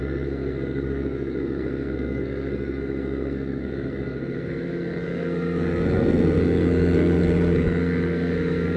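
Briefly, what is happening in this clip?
Miniplane paramotor's two-stroke engine running steadily in flight.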